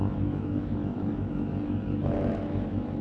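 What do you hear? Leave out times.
Dark ambient noise drone.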